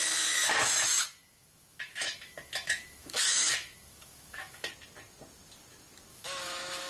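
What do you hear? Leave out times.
Cordless power drill drilling holes through the steel fender to mount its bracket, in runs with a steady whine. There are a few short runs.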